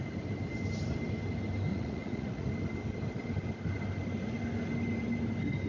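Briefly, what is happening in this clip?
Passenger train rolling into a station: a steady rumble of coach wheels on the rails.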